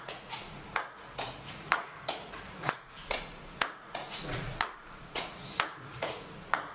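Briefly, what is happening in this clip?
Table tennis ball hit back and forth in a steady, unhurried rally.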